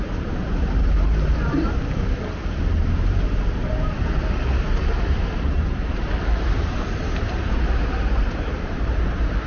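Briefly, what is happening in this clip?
City street ambience: a steady low rumble of road traffic, with passers-by talking.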